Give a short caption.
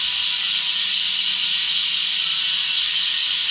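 Superteam carbon rear wheel spinning on a bike stand, its drivetrain sound growing steadily louder as it speeds up.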